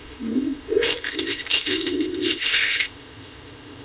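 A short hummed tune in wavering steps, with crisp clicks and rustling of a paper candy cup as a chocolate is picked out of the box; it all stops about three seconds in.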